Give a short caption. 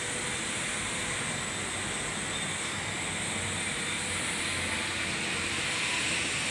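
Steady background machinery noise, a continuous hiss with a faint hum and no distinct knocks or clicks.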